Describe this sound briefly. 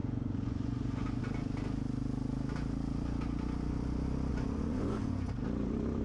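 Single-cylinder four-stroke ATV engine running under way on a rough trail, its revs rising and falling.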